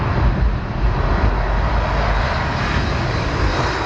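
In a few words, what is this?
airplane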